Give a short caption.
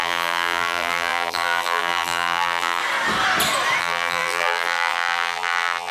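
Live basketball game sound in a gym: a crowd of spectators shouting and cheering over the players, with a ball bouncing on the hardwood court.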